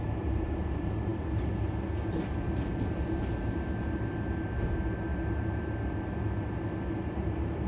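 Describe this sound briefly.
Tram running along its rails, heard from inside the car: a steady low rumble of wheels on track, with a faint high tone held above it.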